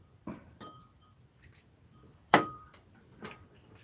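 Metal chopsticks and a spoon tapping and clinking on porcelain bowls and plates while eating: a few scattered clicks, the loudest about two and a half seconds in, with a short ring.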